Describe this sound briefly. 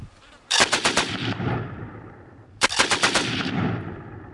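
Gunfire from a Farquhar-Hill .303 rifle.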